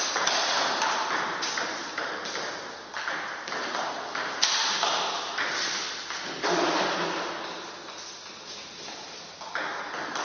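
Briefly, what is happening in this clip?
Table tennis ball being hit back and forth in a practice rally: quick clicks of the bats striking the ball and the ball bouncing on the table, with a few short pauses. The strokes are backhand topspins played against backspin.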